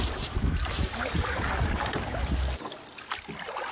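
Wind buffeting the microphone, with rubbing, scraping and clicking from a styrofoam cooler lid being handled and lifted off. The wind rumble drops away suddenly about three seconds in, leaving fainter scrapes.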